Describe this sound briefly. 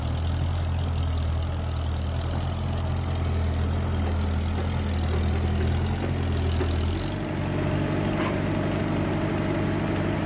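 1947 Farmall H tractor's four-cylinder engine running while the front-end loader works. The engine note shifts up and down several times as load and throttle change.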